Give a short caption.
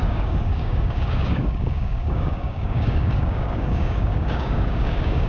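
Wind rushing over the microphone of a camera on a bicycle moving at speed, a steady loud low rumble with a hiss above it.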